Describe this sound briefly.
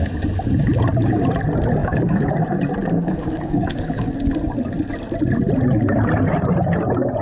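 Scuba divers breathing through their regulators, heard underwater through a camera.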